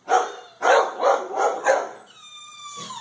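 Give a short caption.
Shelter dogs barking repeatedly in quick clusters, with short pauses between bursts.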